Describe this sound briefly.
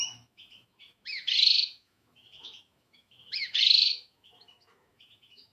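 European goldfinches (a caged breeding pair in breeding condition) calling and twittering.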